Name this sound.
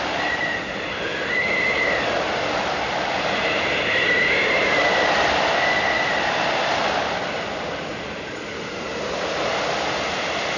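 wind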